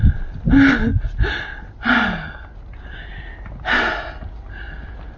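A person's heavy breathing close to the microphone: four loud, separate exhales and gasps, one ending in a short voiced sigh that falls in pitch about two seconds in.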